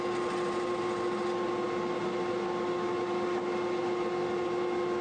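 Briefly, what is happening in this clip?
Wood lathe running with a steady whine as a wooden knife handle is turned.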